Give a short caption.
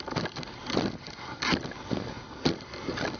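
Dog sled travelling along a snow trail behind its team: a steady hiss of the runners over the snow, broken by frequent irregular clicks and knocks.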